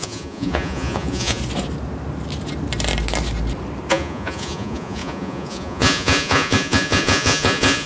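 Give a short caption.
Hand work on a road bike's handlebar and its parts: scattered clicks, taps and scrapes of small plastic and metal parts, and rustling.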